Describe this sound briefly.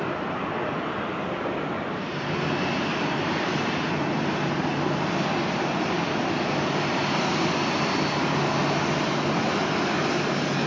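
Jet airliner engines running: a steady noise with faint high whining tones.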